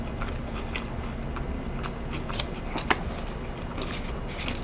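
Close-up chewing of a mouthful of crispy fried chicken sandwich, with small crackles and paper-wrapper rustles over a steady low hum. One sharper click about three seconds in.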